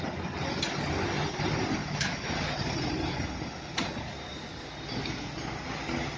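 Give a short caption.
Diesel engine of a Hino Ranger concrete mixer truck running as its drum turns to unload concrete down the chute. The engine note swells louder at times, with a few sharp clicks over it.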